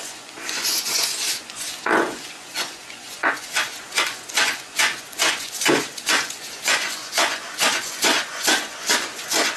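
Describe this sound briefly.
Kitchen knife chopping fresh chives on a wooden cutting board.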